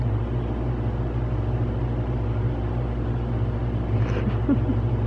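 Steady low mechanical hum with an even background hiss, holding level throughout; a few faint short pitched sounds come in near the end.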